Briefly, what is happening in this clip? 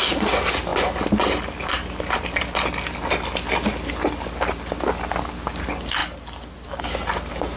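Close-miked eating: a person chewing hamburger steak and kimchi.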